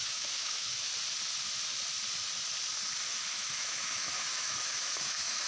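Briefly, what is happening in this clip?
Loose dry soil and gravel of a landslide streaming steadily down a steep slope: a continuous loud hiss without breaks.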